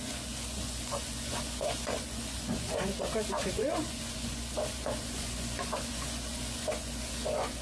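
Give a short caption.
Finely chopped vegetables sizzling in a little sesame oil in a hot nonstick pan, stir-fried over high heat with a wooden spatula that scrapes and taps against the pan in irregular strokes.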